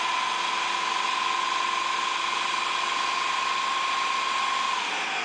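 Countertop blender motor running steadily at high speed, chopping whole cranberries, orange pieces with peel, and sugar into a coarse relish. About four and a half seconds in it is switched off and the motor winds down with a falling pitch.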